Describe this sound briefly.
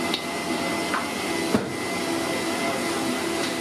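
Steady rushing noise of a high-flame stove burner under a steel wok.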